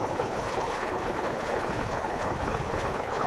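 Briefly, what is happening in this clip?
Empty double-deck car-carrier freight wagons rolling past at speed, a steady, loud noise of wheels running on the rails.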